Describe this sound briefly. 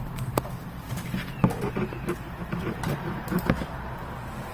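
Handling noise from a phone camera being moved and set down on a glass table.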